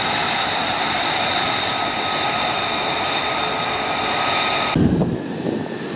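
F-35B's single F135 turbofan jet engine running at idle: a steady rushing hiss with a high whine over it. About five seconds in, the sound changes suddenly to a duller, lower jet rumble with the whine gone, as the jet taxis.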